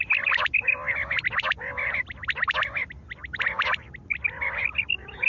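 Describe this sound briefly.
Common quail calling over and over in quick runs of short whistled notes.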